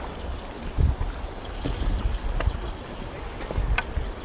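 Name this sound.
wind noise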